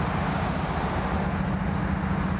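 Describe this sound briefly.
Stationary diesel-electric freight locomotives, a GE ES44C4 in the lead, idling with a steady low drone.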